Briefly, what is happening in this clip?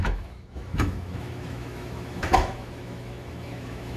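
A door knob clicking and a door being opened, with three sharp knocks.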